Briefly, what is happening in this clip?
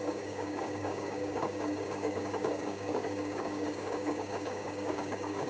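Hoover WDYNS654D washer dryer's drum motor turning the wet laundry during the first rinse of a cotton cycle: a steady hum over the clatter of tumbling clothes.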